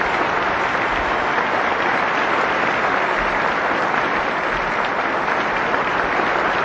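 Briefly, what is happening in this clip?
Large audience applauding, breaking out suddenly and continuing at a steady level.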